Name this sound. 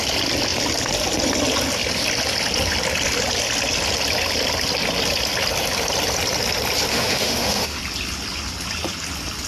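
water fountain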